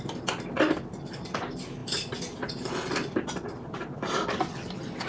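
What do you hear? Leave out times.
Scattered light clicks, taps and rustling of things being handled at a table, with a few sharper knocks.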